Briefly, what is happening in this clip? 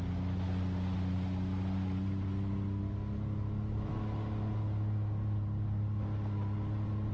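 Can-Am Maverick X3 side-by-side's turbocharged three-cylinder engine running at steady throttle.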